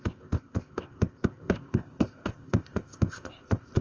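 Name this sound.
punching pad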